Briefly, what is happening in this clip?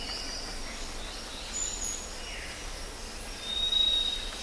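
Birds calling over a steady outdoor hiss.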